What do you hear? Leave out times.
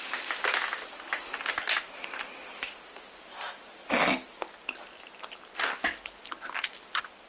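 Bull terrier scuffling and sniffing at its reflection in a mirror on a tiled floor.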